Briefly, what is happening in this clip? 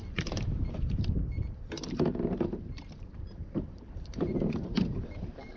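A few knocks and rattles from handling gear on a plastic fishing kayak, over a steady low rumble of wind on the microphone.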